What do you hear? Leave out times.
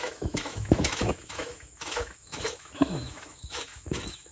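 Loose oil palm fruitlets being gathered by hand and tossed into a woven basket.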